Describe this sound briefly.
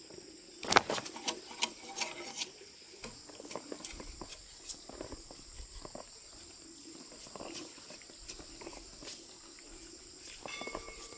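Scattered knocks, clacks and cracks of wooden logs and bark being handled and stacked, some strokes sharper and louder than others. Insects chirr steadily behind them.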